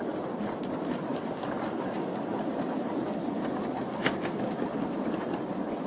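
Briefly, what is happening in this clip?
Live-steam Atlantic 4-4-2 locomotive running along the track with its riding cars, a steady rumble with wheels clicking over the rail joints.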